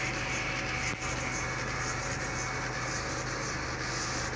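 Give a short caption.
Dual-head laser engraving machine running while it engraves wood.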